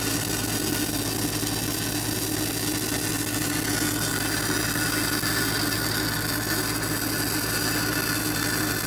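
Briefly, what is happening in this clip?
1/8-inch 6010 stick electrode arc crackling and hissing steadily as a root pass is run on steel pipe, over the steady hum of a Lincoln SA-200 engine-driven welder running.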